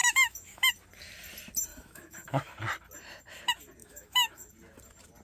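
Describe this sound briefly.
Rubber squeaky dog toy squeaking in quick runs of short, sharp squeaks.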